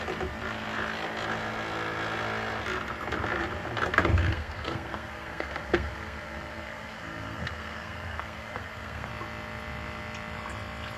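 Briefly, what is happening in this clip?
Small electric oil-extraction pump running steadily as it sucks engine oil up through the dipstick tube.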